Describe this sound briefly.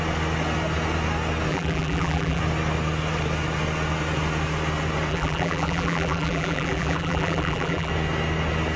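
Vehicle engines running at a steady cruising speed with road and wind rush, heard from a moving vehicle; an even low hum that does not rise or fall.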